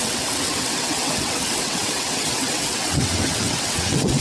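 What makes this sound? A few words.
waterfall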